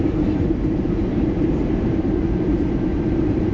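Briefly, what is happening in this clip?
Steady cabin noise of an Airbus A320neo descending on approach: a constant low engine drone with rushing airflow, heard from a window seat.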